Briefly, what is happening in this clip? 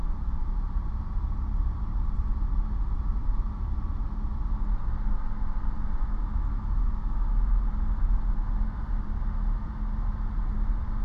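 Steady drone of a light aircraft's piston engine and propeller in level cruise flight, even in pitch and loudness.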